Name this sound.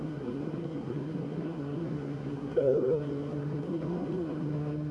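vehicle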